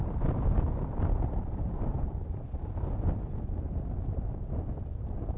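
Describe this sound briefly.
Wind buffeting the microphone of a mountain bike's ride camera during a fast descent, with the rattle and knock of the bike and tyres over a rough dirt and gravel track.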